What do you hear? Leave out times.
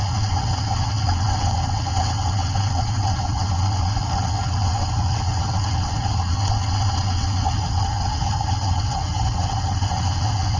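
Submersible sludge pump running on the pond bottom, heard underwater as a steady low hum over an even rush of water.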